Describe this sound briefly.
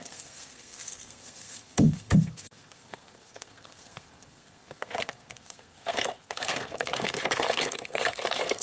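Metal parts being washed by hand in a basin of cleaning liquid.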